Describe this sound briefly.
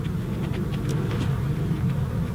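Flies buzzing steadily around a freshly shot red deer carcass, with a few faint clicks.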